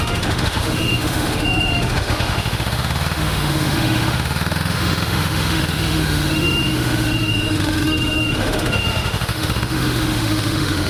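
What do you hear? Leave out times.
Heavy vehicle engine running.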